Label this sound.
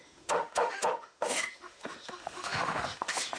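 knife chopping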